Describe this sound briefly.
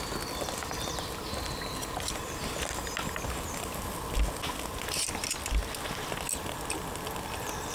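A campfire crackling, with scattered sharp pops and ticks at irregular times over a faint steady outdoor background.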